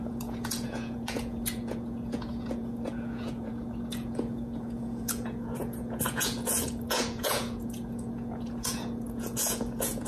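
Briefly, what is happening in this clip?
Close-up mouth sounds of eating stewed turkey neck bones: chewing and sucking meat off the bones.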